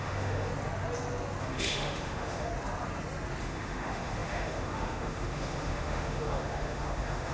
At an intersection of street No. 118 with another street in a neighborhood in Phnom Penh, after a day of wandering (collecting images and recordings), we sit in creaky wicker chairs on the veranda of a corner cafe. The sun is going down; a white-robed monk comes in and passes the shopkeeper a slip of white paper, and then shuffles out.
8 October, 11:50